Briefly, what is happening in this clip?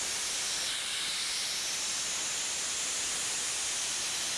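Small steam locomotive's safety valve lifting and blowing off excess boiler pressure.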